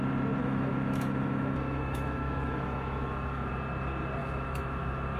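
Steady engine drone, a constant low hum with several held tones, one of which drops away about one and a half seconds in. A few faint clicks sound over it.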